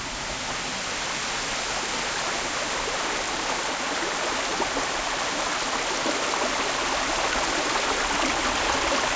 Content warning
A recording of a hidden waterfall amidst forests and rocks in the Scottish Borders, Scotland. On the recording you can hear a waterfall, the sound of splashing water. The recording made on the Zoom h5 handy recorder, the headphones used are Superlux, SanDisk 32 GB card. Regards. Bart.